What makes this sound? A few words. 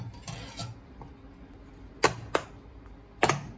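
container lid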